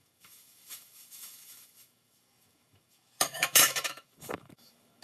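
Kitchen dishes and utensils being handled. A soft rustle comes first, then a loud clatter of clinks about three and a half seconds in, followed by a couple of lighter knocks.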